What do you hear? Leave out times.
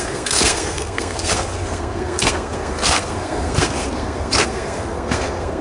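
Footsteps crunching and scuffing on a dry, pine-needle-covered dirt trail.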